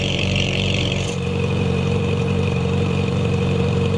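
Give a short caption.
Ferrari 458's flat-plane V8 starting through an IPE Valvetronic exhaust.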